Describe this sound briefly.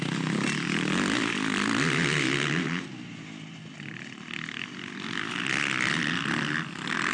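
Motocross dirt bike engines revving hard as they ride past, the pitch rising and falling with the throttle.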